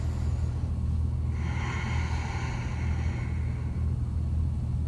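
A person breathing out slowly and audibly, one soft exhale of about two seconds starting about one and a half seconds in, over a steady low hum.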